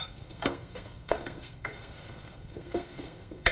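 A utensil stirring cut potatoes in an Oneida stainless-steel roasting pan, giving irregular scrapes and clinks against the metal, with a sharper knock just before the end.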